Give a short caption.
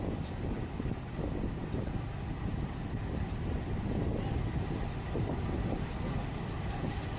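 Passenger train running along the line.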